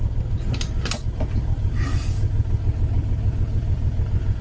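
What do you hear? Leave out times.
The boat's motor running steadily, a low hum with a fast flutter heard from inside the cabin.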